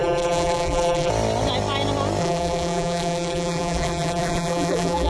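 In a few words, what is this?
spray pump engine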